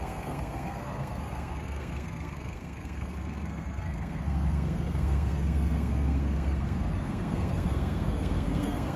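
Mazda Bongo's R2 2.2-litre four-cylinder diesel engine idling, a steady low rumble that grows louder about halfway through.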